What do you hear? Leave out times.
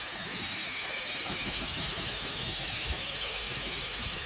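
CGFD12-12-6 rotary carbonated-drink rinsing-filling-capping machine running with a steady hiss and a few faint clicks.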